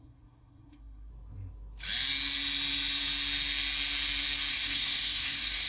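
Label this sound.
electric drill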